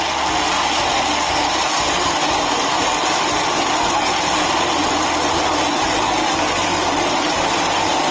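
Countertop electric blender motor running steadily at speed, whirring as it blends a red fruit frappe with no ice crunching left in it.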